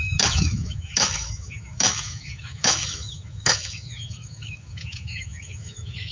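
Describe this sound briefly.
Firewood being chopped with an axe.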